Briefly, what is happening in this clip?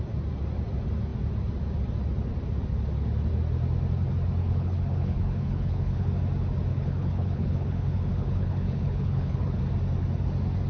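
Cabin sound of a Cessna 172 in flight: the piston engine and propeller run steadily with a low drone and a constant rush of air.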